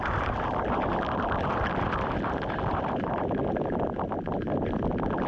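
Loud, steady roar of many waterfall cascades pouring down the Weeping Wall's rock face.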